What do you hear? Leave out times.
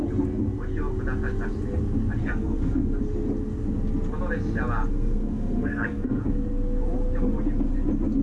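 Cabin noise of a JR East E257 series electric train running on the rails.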